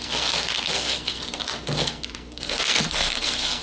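Slotted spatula scooping and flipping roasted potatoes and carrots on a parchment-lined sheet pan: the parchment paper crinkles and rustles while the vegetables tumble over it in uneven crackly bursts.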